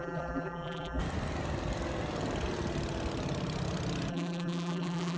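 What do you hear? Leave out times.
Ford Mustang GT's V8 through an Armytrix headerback exhaust, accelerating and revving hard. The pitch climbs and falls back several times.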